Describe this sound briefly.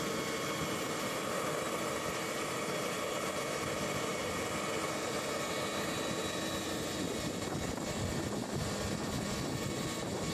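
Turbine-powered scale model helicopter hovering low: a steady high turbine whine over the rushing noise of the rotor blades.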